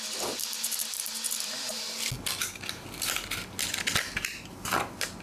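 A small screwdriver working the screws of a motherboard's metal M.2 heatsink, with a steady scraping hiss. About two seconds in, this gives way to sharp clicks and crackles of a clear plastic blister pack being handled to take out an M.2 NVMe SSD.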